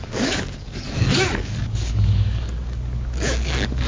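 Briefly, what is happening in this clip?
The zip of a nylon kayak carry backpack being pulled open in several short strokes, with the bag's fabric rustling between them.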